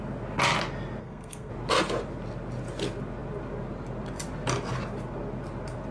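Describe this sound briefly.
Scissors snipping and small parts being handled as strips of Kapton tape are cut and pressed onto a camera shutter: about half a dozen short, sharp clicks and snips spread out with pauses between them.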